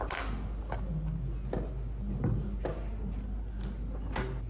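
Wooden chess pieces being set down on the board and the chess clock being pressed in quick blitz play: a series of sharp clicks and knocks, the loudest a double click just after the start and another near the end.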